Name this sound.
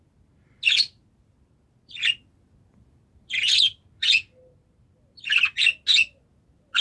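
budgerigar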